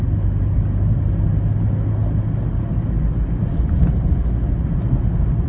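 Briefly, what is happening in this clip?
Interior noise of a moving car: a steady low engine and road hum.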